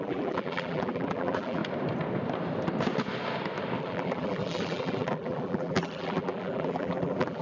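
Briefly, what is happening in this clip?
Many fireworks and firecrackers going off at once across a city: a continuous din of overlapping distant booms and crackles.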